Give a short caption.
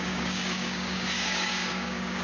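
Pendu high-speed two-saw lumber trimmer running: a loud, steady machine hum from its saw motors and lug conveyor.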